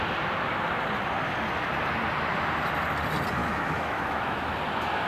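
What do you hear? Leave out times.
Boeing 787-9 jet engines running at low thrust as the airliner taxis, a steady rushing noise that swells and eases.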